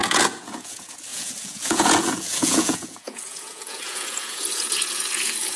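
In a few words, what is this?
running water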